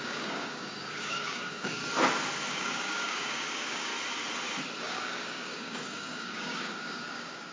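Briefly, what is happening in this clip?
Robotic truck-unloading system running.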